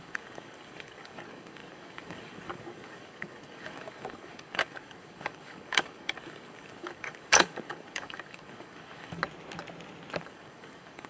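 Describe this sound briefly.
Rain falling on wet brush and leaves, a steady patter with scattered sharp drip clicks.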